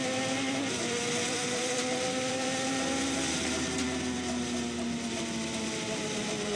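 Sportbike engine running at steady cruising revs, with wind rushing over the microphone. The revs drift slowly, then dip sharply and recover near the end.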